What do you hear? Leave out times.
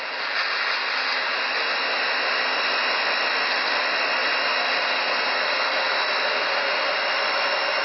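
Stainless-steel soya-protein food extruder running: a steady mechanical whir with a constant hum tone.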